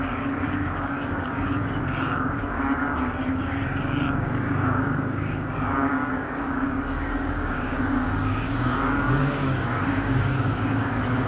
San Francisco, Biñan, Laguna, Filippinerna - Biñan Palakang Bukid #2
After som heavy rain in the evening before, there is full activity of the frogs in the field nearby still in the morning after! I belive several hundreds of them in chorus, accompanied by morning commuting on the nearby Halang Rd with tricycles, cars and motorcycles. Palakang bukid is the filipino name of this frog.